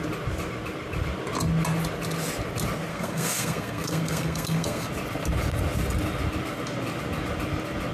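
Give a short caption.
Screws being driven into the motherboard standoffs of a steel PC case.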